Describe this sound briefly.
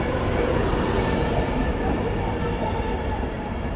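A Virgin Trains Class 390 Pendolino electric train passing close at low speed, with wheels squealing over the track and a running rumble.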